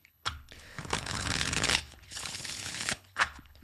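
A tarot deck being shuffled by hand: card-on-card rustling starting about half a second in, with a short break after about two seconds, then a shorter run of shuffling that stops about three seconds in.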